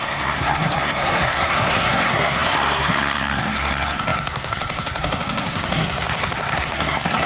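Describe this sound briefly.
Bell 47 helicopter hovering low, its piston engine running and two-bladed main rotor beating steadily.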